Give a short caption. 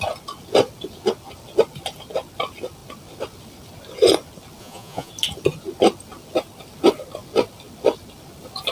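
Close-miked chewing of martabak telor (savoury stuffed egg-and-meat pancake) with pickled cucumber.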